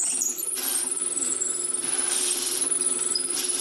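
Drill press running with a pen barrel trimmer spinning in the chuck: a steady motor hum and a high whine, with short scraping sounds about a second in, around two and a half seconds in, and near the end.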